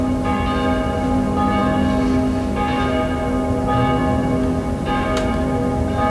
Hiddenseer Str., Berlin, Germany - The first bells from my window after the defeat of Trump in the US election
A sunny blue sky Sunday morning. The first bells from my window after the defeat of Trump and the election of Biden in the US. The sound has an immediate significance of hope and relief, so different from normal. Let’s make it last!